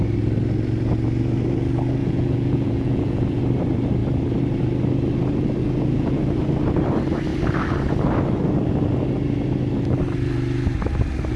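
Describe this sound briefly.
Motorcycle engine running at a steady cruising speed while riding over rough, cracked asphalt.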